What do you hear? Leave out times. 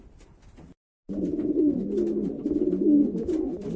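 Domestic pigeons cooing, many low warbling coos overlapping.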